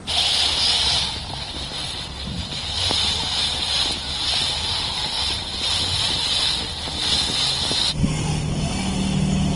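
LEGO Technic RC off-road car's electric motors and plastic gears whining as it drives through tall grass. About eight seconds in the sound cuts abruptly to a steadier, lower-pitched motor hum.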